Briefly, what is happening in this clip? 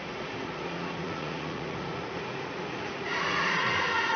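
Steady workshop background noise.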